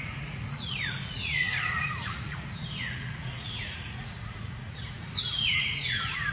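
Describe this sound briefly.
Birds calling in forest: many short, high chirps, each falling quickly in pitch, repeated over and over in dense overlapping runs. A steady low hum lies beneath them.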